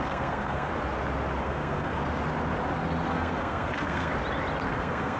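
Footsteps on asphalt, a few scattered scuffs and clicks, over a steady outdoor background noise.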